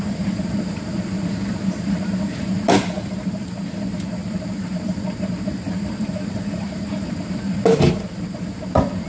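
Axe chopping into firewood logs: three sharp strikes, about two and a half seconds in, seven and a half seconds in and nine seconds in, over a steady background hum.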